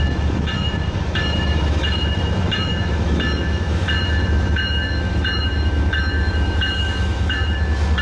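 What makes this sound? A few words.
freight train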